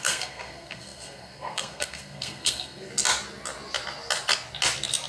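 Irregular sharp clicks and taps of small plastic and metal laptop parts being handled and pressed into place in an open laptop chassis, the loudest click a little past halfway.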